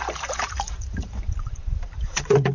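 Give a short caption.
A freshly caught fish being handled in a wooden dugout boat.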